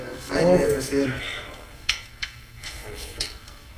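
A man's voice speaking a few short phrases while the band is not playing, with several sharp taps or clicks in between.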